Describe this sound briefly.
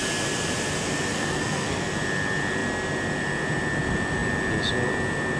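Southern Class 377 Electrostar electric multiple unit standing at the platform with its onboard equipment running: a steady hum under a steady high-pitched whine.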